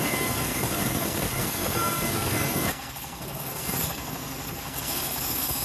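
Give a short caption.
Homemade vertical bandsaw mill running under load, its blade ripping lengthwise through a weathered teak plank with a steady machine drone.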